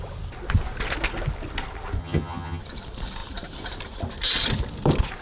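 Water lapping against the hull of a small fishing boat drifting at sea, with a short loud hiss about four seconds in and a few knocks just after it.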